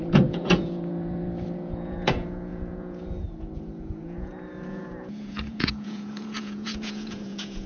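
Cattle mooing: long drawn-out lowing calls that overlap and shift in pitch, one rising partway through. A few sharp knocks sound over them.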